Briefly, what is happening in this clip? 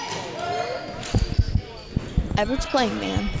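Basketball game sounds in a gymnasium: a basketball dribbled on the hardwood court.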